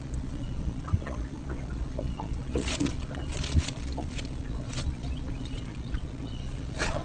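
Steady low hum on a bass boat, with scattered light clicks and knocks from fishing tackle and the deck, and brief swishes about two and a half seconds in and again near the end.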